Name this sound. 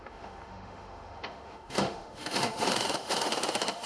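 power wrench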